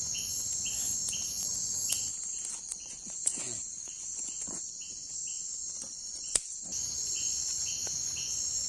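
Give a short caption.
Night insect chorus.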